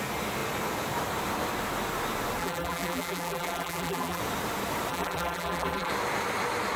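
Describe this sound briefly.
JR Hokkaido KiHa 40 diesel railcar pulling away from the platform, its diesel engine running under load.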